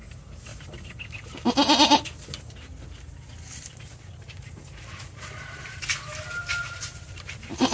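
Goat bleating: two short, wavering bleats, one about one and a half seconds in and another near the end.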